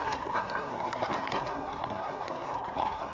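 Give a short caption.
Steady wind and road noise picked up by a handlebar-mounted action camera on a moving road bicycle, with occasional sharp knocks from the mount over bumps.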